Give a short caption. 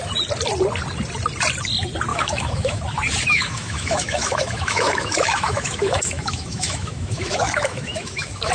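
Water trickling and dripping off a wet cast net as it is lifted and gathered by hand from waist-deep water, with irregular small splashes.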